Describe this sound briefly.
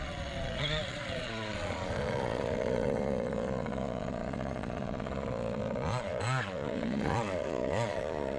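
Two-stroke petrol engine of an MCD XR5 1/5-scale RC rally car, revving up and down as it is driven around, its pitch rising and falling again and again.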